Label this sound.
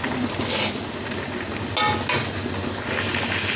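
spatula and pot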